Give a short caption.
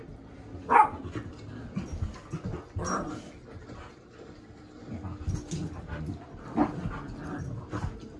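Dogs play-fighting, with several short barks over the scuffling.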